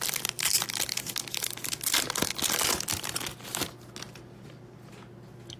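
Foil trading-card pack being torn open and its wrapper crinkled, a dense crackle of quick rustles that stops about four seconds in.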